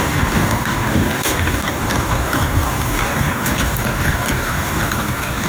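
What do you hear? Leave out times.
Model railway locomotives running on the layout.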